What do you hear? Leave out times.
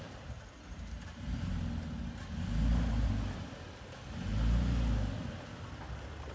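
Third-generation Toyota Tacoma pickup's engine running at crawling speed over rocks.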